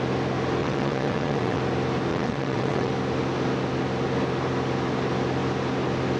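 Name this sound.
motorboat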